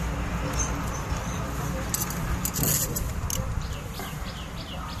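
Masking tape being pulled off its roll and cut with scissors: a few sharp crackles and snips around the middle, over a steady low background rumble. In the second half a bird chirps rapidly, short high falling chirps about four a second.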